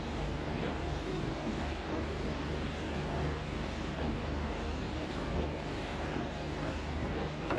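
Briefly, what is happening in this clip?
Honda four-stroke outboard running steadily as the aluminium boat travels at speed, with water rushing in the wake and wind buffeting the microphone.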